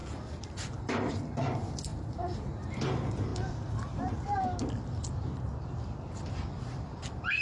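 Outdoor playground sounds under a low steady rumble: a few sharp knocks about a half and two and a half seconds in, faint distant voices, and a high-pitched voice that comes in near the end.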